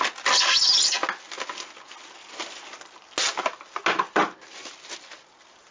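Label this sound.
plastic wrap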